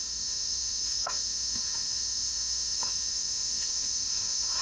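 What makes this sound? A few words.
insect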